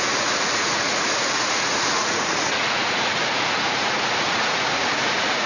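Loud, steady rush of muddy floodwater churning through a canal below a bridge, the water let through opened sluice gates.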